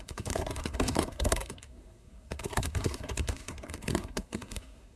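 Fast typing on a computer keyboard: two quick runs of rapid keystrokes with a short pause between them, stopping shortly before the end.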